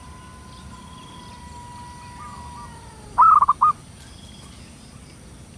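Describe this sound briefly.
Zebra dove (perkutut) cooing.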